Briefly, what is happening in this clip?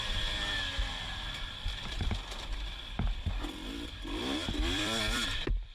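KTM 250 XC TPI two-stroke dirt bike engine revving up and down over and over as the rider works the throttle over rough ground, with scattered sharp knocks and clatter from the bike.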